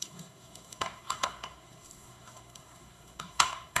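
Hard plastic clicks and knocks as a robot kit's plastic battery pack is pressed and snapped into its plastic base: a few light clicks about a second in, then louder snaps near the end.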